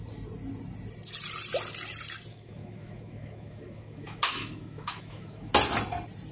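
Broth poured from a ladle into a stainless pot, a splashing pour of about a second and a half. Then three short, sharp metallic clicks and knocks over the next two seconds, the loudest last, as the pot goes onto the gas burner.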